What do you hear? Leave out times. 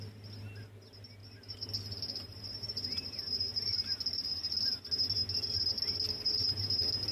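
An insect trilling continuously at one high pitch.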